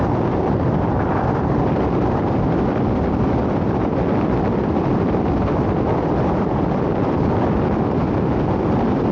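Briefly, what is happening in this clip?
Steady rush of road and wind noise from a moving car, even throughout with no distinct engine tone or separate events.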